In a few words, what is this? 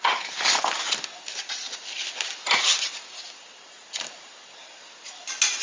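paper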